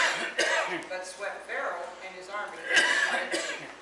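Speech: a congregation reading a psalm aloud together, with a sharp cough-like burst about three seconds in.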